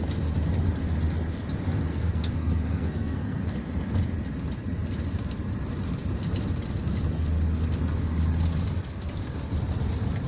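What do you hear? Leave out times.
A car driving along a road, heard from inside.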